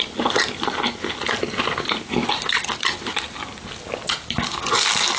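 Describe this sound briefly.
A person chewing and crunching mouthfuls of food close to the microphone: many small, irregular crunches and wet mouth clicks.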